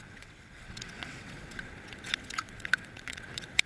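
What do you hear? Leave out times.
Choppy sea and wind heard from a small boat underway.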